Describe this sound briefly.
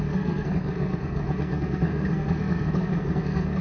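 Turbocharged Suzuki Hayabusa drag bike's inline-four engine idling steadily, with no revs.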